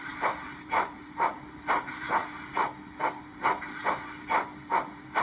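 Stanier 8F steam locomotive exhaust chuffs from a Locoman DCC sound project, played through a small iPhone-type speaker in a Hornby OO model's tender. The chuffs come steadily at about two a second, as at a slow steady running speed, over a faint steady hum.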